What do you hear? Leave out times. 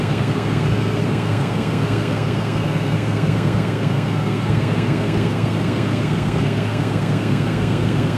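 Car cabin noise at interstate speed: a steady low drone with road and tyre hiss, unchanging throughout.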